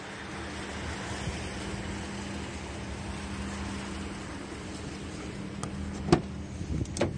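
Two sharp clicks near the end as a car's rear passenger door is unlatched and swung open, over a steady low hum.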